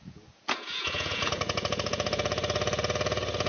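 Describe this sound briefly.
A 1976 BMW R90/6's freshly rebuilt 898 cc air-cooled flat-twin (boxer) engine running, its level rising and falling repeatedly as the engine speed changes.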